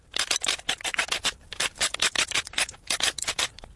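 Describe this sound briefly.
Hand ratchet wrench clicking in a quick run of strokes on an engine teardown.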